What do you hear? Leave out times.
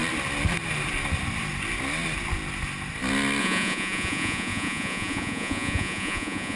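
2005 Honda CRF250's single-cylinder four-stroke engine running hard as the bike is ridden on a dirt track, its pitch rising and falling with the throttle and gear changes, with wind noise on the microphone.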